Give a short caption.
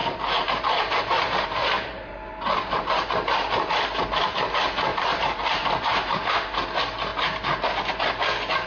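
Soft pastry dough being grated on the coarse side of a metal box grater: a fast run of rasping strokes.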